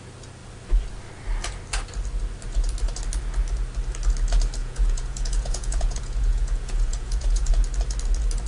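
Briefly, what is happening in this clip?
Typing on a computer keyboard.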